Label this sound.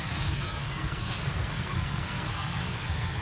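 bird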